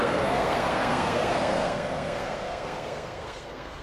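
Jet engine roar: a rushing noise that starts abruptly and fades away steadily over a few seconds.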